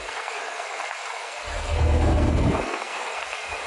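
Wind buffeting a phone's microphone: a steady hiss with irregular low rumbles, the strongest gust about two seconds in.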